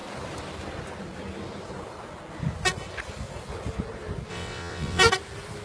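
Tour bus engine running steadily, with its horn sounding briefly about two and a half seconds in and again about five seconds in, the second time held for about a second.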